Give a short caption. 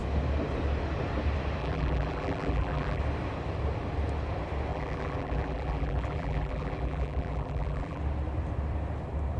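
KiHa 47/KiHa 140 diesel railcars approaching slowly: a steady low rumble of the diesel engines and wheels on the rails.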